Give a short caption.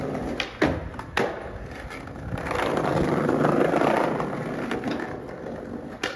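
Skateboard wheels rolling over brick and stone paving: a rough, steady roll that swells and fades, with a few sharp clacks of the board on the ground.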